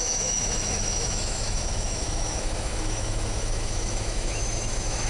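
Thin, high-pitched whine of the small Cox glow engine of a model airplane in flight, dropping slightly in pitch early on and rising again about three and a half seconds in as the plane moves. Heavy wind rumble on the microphone is underneath throughout.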